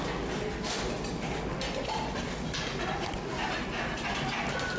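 Shiba Inu puppies scampering and tussling over toys on a tile floor: faint, irregular clicks and scuffles of claws on tile.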